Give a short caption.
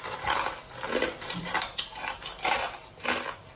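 Close-up crunching of purple crushed ice being bitten and chewed, many rapid irregular crunches.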